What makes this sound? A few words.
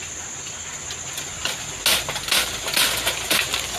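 bamboo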